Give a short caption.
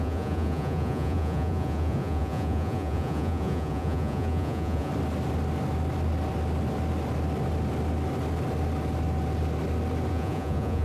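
Glass-bottom tour boat under way, its engines droning steadily under the rush of the propeller wash churning behind the stern. A thin, steady higher hum runs through it.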